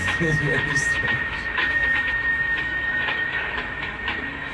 Lisboa, RadiaLX radio festival - fragment #2
same on the balcony
Lisbon, Portugal, 1 July